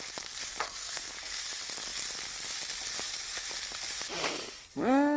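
Chopped onion sizzling in hot oil in a frying pan as it is stirred with a wooden spoon: a steady crackling hiss that stops near the end.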